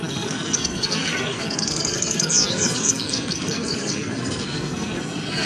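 Small caged songbirds singing: a fast, high trill about one and a half seconds in, followed by a few quick sweeping notes, over the steady low murmur of a crowded hall.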